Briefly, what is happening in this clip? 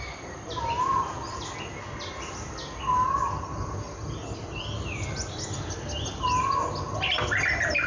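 Several wild birds calling and chirping together.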